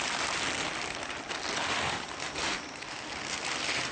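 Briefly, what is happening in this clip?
Plastic wrapping of vacuum-packed pillows crinkling and rustling as the packs are opened and handled and a pillow is pulled out, in irregular swells.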